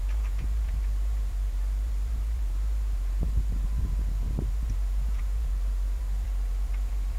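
Steady low electrical hum with a constant hiss, the background noise of the recording. A few soft low thumps come about three to four seconds in, with scattered faint clicks.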